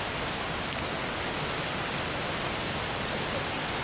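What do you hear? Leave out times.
Steady rush of fast-flowing river water.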